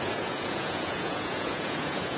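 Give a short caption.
Waterfall: water pouring over rock ledges, a steady rushing.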